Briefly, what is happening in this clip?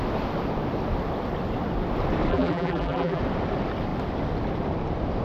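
Sea waves washing against rocks, with wind buffeting the microphone as a low rumble.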